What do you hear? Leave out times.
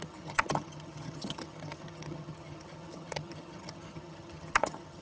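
Pencil drawing on paper: irregular short scratches and taps of the pencil tip, over a faint steady hum.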